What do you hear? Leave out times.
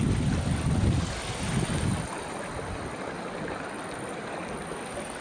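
Wind rumbling on the camera microphone over a steady rushing hiss.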